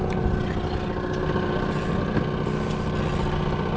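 Mercury outboard motor running steadily at trolling speed, an even engine hum.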